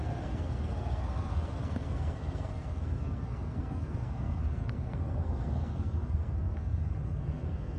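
Outdoor city ambience: a steady low rumble of street traffic.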